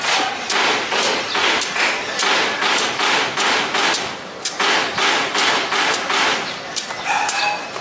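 Machete or bolo chopping repeatedly into the husk of a young green coconut, trimming it, at about two sharp strikes a second. The strokes grow fainter near the end.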